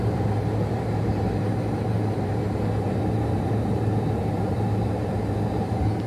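Electric EZGO golf cart driving on its 48 V lithium battery: a steady motor hum under wind and tyre noise. It cuts off suddenly near the end.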